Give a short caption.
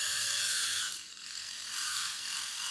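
Continuous-rotation MG90S micro servos driving a tiny 3D-printed tank's Lego tracks: a high geared whine that stops and restarts several times.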